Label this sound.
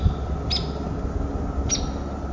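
northern flicker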